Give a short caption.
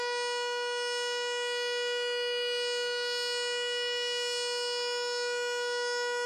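American Signal T-112 electromechanical outdoor warning siren sounding a steady alert tone, holding one pitch with a long string of overtones.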